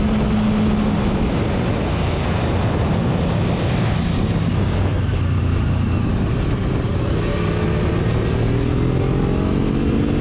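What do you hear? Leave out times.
Motorcycle engine running at a steady cruise under the rider, with wind rushing over the microphone.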